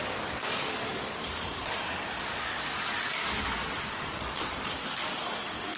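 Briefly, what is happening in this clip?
Ice hockey play in an indoor arena: sharp, scattered clacks and knocks of sticks and puck on the ice and boards over a steady hiss, echoing in the large hall.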